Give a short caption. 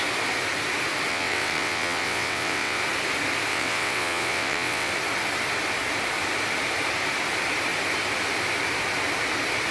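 Floodwater rushing: a swollen river in spate pouring over and past a bridge, a steady noise of churning water.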